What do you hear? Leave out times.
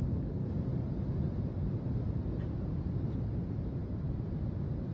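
Steady low rumble of breaking ocean surf mixed with wind buffeting the microphone, swelling and easing slowly.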